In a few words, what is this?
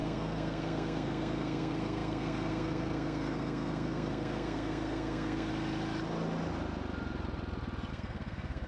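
sawmill engine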